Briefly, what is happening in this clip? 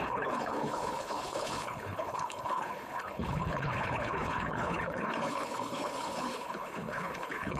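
Scuba diver breathing through a regulator underwater: a short, high hiss on each inhale alternates with a longer rush of exhaled bubbles, about five breaths in all.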